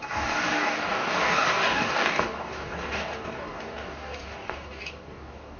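Amorphous boron burning in liquid nitrous oxide. It opens with a short whistling tone, then flares into a loud rushing burn about one and a half seconds in, which fades into scattered crackles and a low hiss.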